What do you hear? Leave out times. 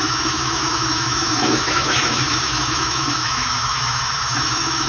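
Bathroom sink tap running steadily into the basin while water is scooped in cupped hands onto the face to rinse off soap.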